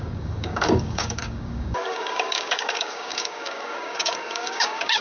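Metal fork parts and small hardware clinking and rattling as they are handled and fitted: a few light clicks, then a dense burst of clinks near the end.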